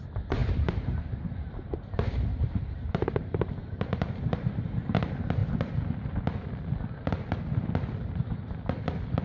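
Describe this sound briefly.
Aerial fireworks display.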